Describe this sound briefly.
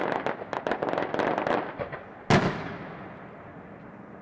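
Aerial firework shells bursting overhead.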